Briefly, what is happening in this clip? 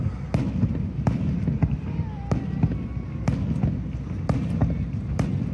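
Fireworks display.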